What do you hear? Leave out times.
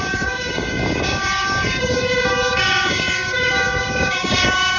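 Several two-tone emergency-vehicle sirens from a passing convoy of police motorcycles and fire trucks, each stepping back and forth between a high and a low note and overlapping out of step, over engine noise.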